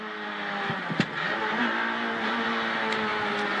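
Renault Clio R3 rally car's four-cylinder engine heard from inside the cabin, pulling steadily at high revs. A single sharp click comes about a second in.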